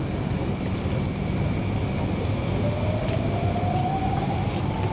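Electric MRT train rumbling in the station, with a motor whine that rises in pitch from about halfway through as the train gathers speed.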